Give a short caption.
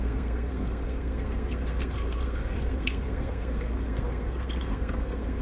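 Used engine oil draining from an opened tractor oil filter housing into a bucket: a faint, steady trickle with a few small clicks and knocks.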